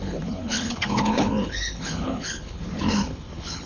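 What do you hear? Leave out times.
A group of piglets grunting and squealing in short, repeated calls.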